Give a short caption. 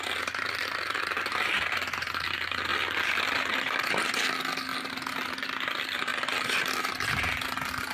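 Small DC motor of a homemade matchbox toy tractor whirring as the toy drives across a concrete floor, its light cardboard body and little plastic wheels rattling.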